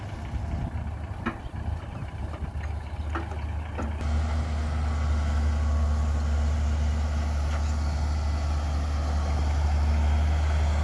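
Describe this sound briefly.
Loaded UD dump truck's diesel engine running steadily as the truck drives over soft soil.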